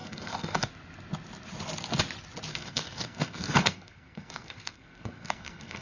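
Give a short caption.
Scissors cutting and tearing clear packing tape on a cardboard shipping box, with cardboard flaps rustling, crinkling and knocking as the box is opened.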